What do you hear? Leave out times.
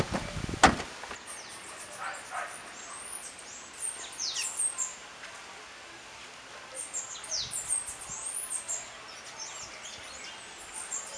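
Wild birds chirping, with many quick high rising and falling calls.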